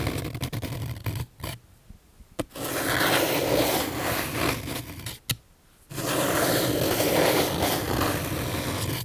Sound effects > Objects / House appliances
Grinding Friction Foley
Scratching a cardboard box with recently cut fingernails at slightly varying intensity and speed that leans toward slow. 18x15.5x9cm shipping cardboard box with some tape and labels. Its content is the packaging of an Audient iD4 audio interface with the interface in it, so quite a heavy little box. The box was in my lap, as I was scratching one of the two biggest surfaces with one hand and holding the recorder with the other. I was sitting on a sofa.